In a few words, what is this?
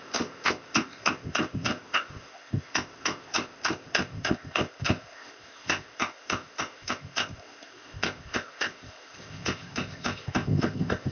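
chisel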